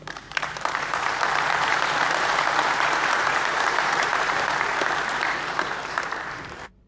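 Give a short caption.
Audience applauding.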